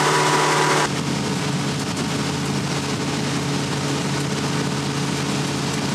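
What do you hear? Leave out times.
Boat engine running steadily.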